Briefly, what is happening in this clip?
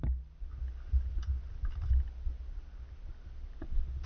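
A player's footsteps and brushing through leaf litter and undergrowth, picked up by a helmet-mounted GoPro as a steady low rumble.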